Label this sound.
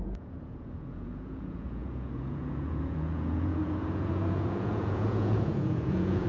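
truck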